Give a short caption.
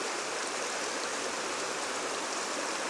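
Shallow stream rushing and splashing over rocks in small rapids, a steady, even rush of water.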